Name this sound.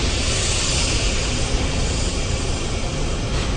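hiss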